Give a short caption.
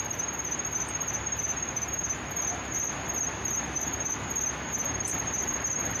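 Crickets chirping in a steady, even pulse, faint, over a soft hiss.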